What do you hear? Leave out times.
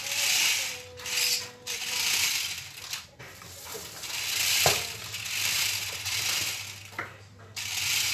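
Toy remote-control off-road car's small electric motors and plastic gearboxes whirring as it drives on omni-roller wheels across a tiled floor.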